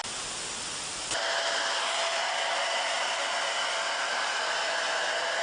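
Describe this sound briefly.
Hand-held hair dryer blowing steadily.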